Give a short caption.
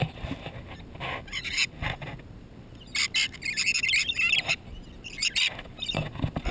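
A flock of rainbow lorikeets feeding at close range.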